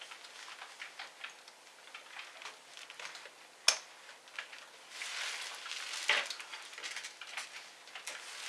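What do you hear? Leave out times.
Laptop parts being handled and fitted by hand: a few sharp plastic clicks and taps with soft rustling between, as ribbon cables and a small circuit board are seated into the laptop chassis.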